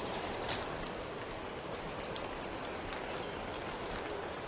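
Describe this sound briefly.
Insects chirping in high-pitched buzzing bursts that come and go.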